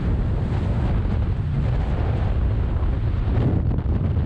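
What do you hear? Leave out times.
Rushing wind of skydiving freefall blasting over a body-mounted camera's microphone, loud and steady.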